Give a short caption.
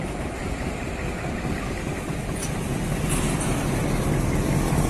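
GE U12B diesel switching locomotive running.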